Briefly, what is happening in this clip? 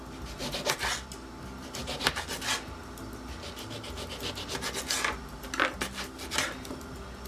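Kitchen knife slicing through whole lemons on a plastic cutting board.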